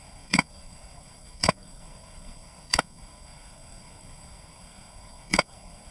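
Four sharp computer mouse-button clicks, unevenly spaced, each a quick press-and-release click.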